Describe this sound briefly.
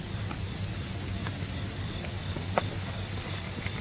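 A black snake crawling through dry leaf litter on gravel: a few scattered crackles and clicks of dry leaves over a steady outdoor hiss.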